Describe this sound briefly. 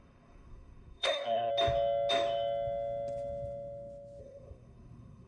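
Doorbell chime.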